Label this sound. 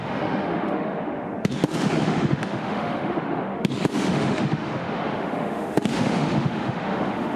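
firework cake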